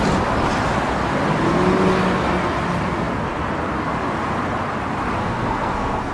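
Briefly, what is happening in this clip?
Road traffic: vehicle engines running and passing, a steady mix of engine hum and road noise.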